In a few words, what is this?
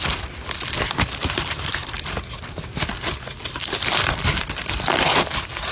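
shrink wrap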